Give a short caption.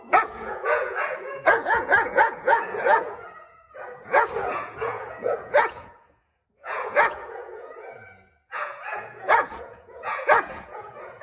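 German Shepherd barking from inside a plastic crate in bouts of rapid barks with short pauses between them. The barking is aggressive, aimed at the hand at the crate door.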